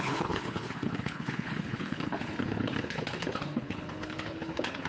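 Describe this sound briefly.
Rally car engine at full throttle, growing louder as the car approaches.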